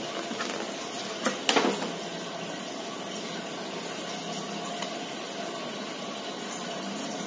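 Steady background hiss with brief paper handling about one and a half seconds in: a short rustle and a few clicks as the paper instruction leaflet is handled.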